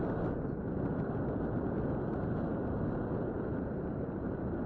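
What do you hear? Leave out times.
Loud, steady rush of wind and road noise from a Land Rover Discovery 2 being driven along a paved road.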